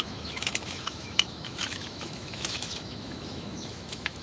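Soldiers shifting in tall grass: scattered soft rustles and small clicks over a faint steady high tone.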